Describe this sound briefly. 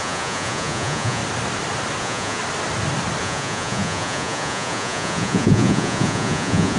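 Heavy rain falling steadily, an even hiss with no break.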